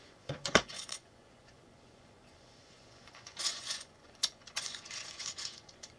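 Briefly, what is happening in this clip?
Small plastic building bricks clicking and clattering against each other and the wooden tabletop as a hand sorts through a pile of loose parts, in a few short bursts of clicks.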